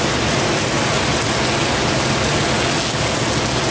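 Heavy rain pouring down in a steady hiss, with wind blowing through.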